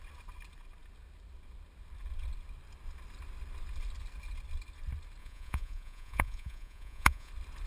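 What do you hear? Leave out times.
Mountain bike descending a dirt trail at speed, heard from a helmet camera: wind rumbling on the microphone and tyres running over loose dirt, with sharp knocks and rattles from the bike over bumps.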